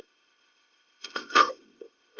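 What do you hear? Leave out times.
Phillips screwdriver working small screws out of a power-station chassis.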